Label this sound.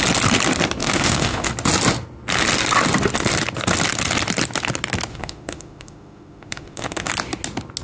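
plastic bag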